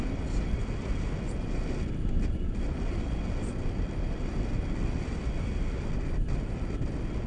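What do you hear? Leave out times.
Wind rushing over the microphone of a pole-mounted action camera on a tandem paraglider in flight, a steady low rumble.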